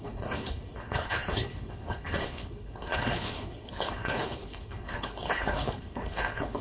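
Hands tossing shredded cabbage, carrot and onion in a stainless steel mixing bowl: faint, irregular rustling and crunching of the shredded vegetables, with light clinks against the metal bowl.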